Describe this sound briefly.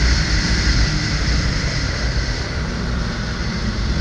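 Snowmobile running at trail speed, its engine and track giving a steady loud drone, with wind buffeting the microphone.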